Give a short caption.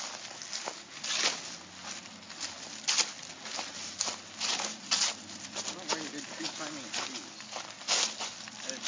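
Footsteps crunching through dry grass and leaf litter and pushing through brush: an irregular run of crackles and rustles from leaves and twigs underfoot and against the body.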